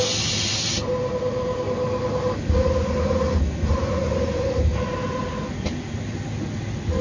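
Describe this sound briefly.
The imes-icore CORiTEC 350i PRO 5-axis dental CNC mill is running, its motors whining in short stop-start runs as it moves.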